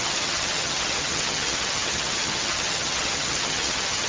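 Loud, steady hiss of TV static, starting abruptly.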